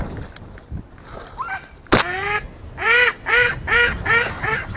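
A duck quacking: a faint call or two, then a single sharp crack about two seconds in, followed by a quick run of loud quacks, about three a second.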